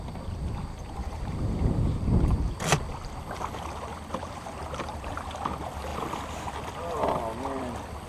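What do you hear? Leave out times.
Steady wind and water noise around a small fishing boat on a lake.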